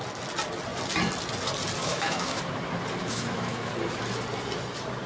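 Thin clear plastic sheet crinkling and rustling as it is handled and bunched up, with a few light clicks; the rustling dies down after about two and a half seconds.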